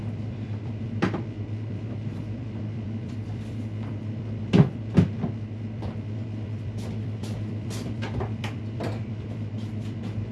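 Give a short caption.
Knocks and clatters of household cleaning over a steady low hum.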